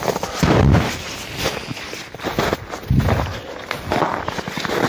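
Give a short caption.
Footsteps of a person walking over shallow snow, rocks and dry grass on a mountain slope, in an uneven rhythm.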